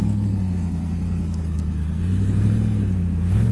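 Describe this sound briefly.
An off-road vehicle's engine revving up and down again and again as it crawls over rock ledges.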